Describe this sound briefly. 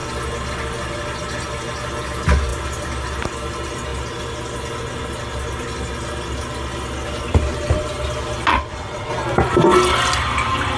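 A 1983 American Standard Cadet toilet flushing through its tilt flush valve.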